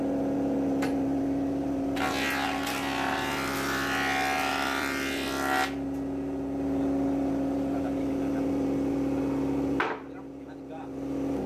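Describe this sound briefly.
Wood jointer (surface planer) running with a steady motor hum while a long timber board is pushed over its bed, with a string of sharp clicks.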